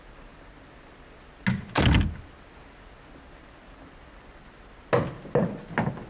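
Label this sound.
thud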